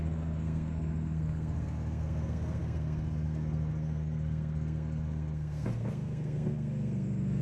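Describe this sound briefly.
1977 Peterbilt 359's diesel engine pulling the truck along, heard from inside the cab.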